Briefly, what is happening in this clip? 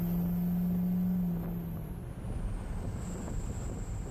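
6.0 Powerstroke turbo-diesel V8 accelerating under load while towing a trailer, its KC 10-blade turbo whistling.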